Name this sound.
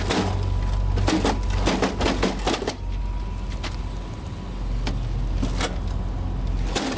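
photocopier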